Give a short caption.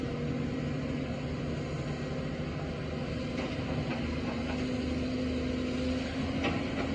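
Caterpillar hydraulic excavator's diesel engine running steadily while digging and loading soil into a dump truck, its pitch sagging and recovering several times as the hydraulics take load.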